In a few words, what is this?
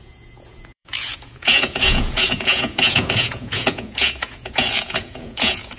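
ratchet wrench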